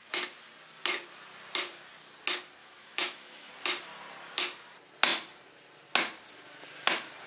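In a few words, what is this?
hammer, angle grinder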